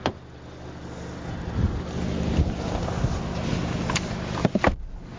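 Kia Stinger's turbocharged four-cylinder engine idling steadily, with wind rumbling on the microphone, which grows louder after about a second and a half. A few sharp clicks and knocks come through, one just after the start and several near the end.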